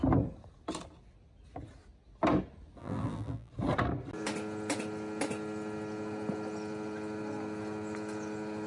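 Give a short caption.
Pine boards set down and handled on a wooden worktable with a few loud knocks.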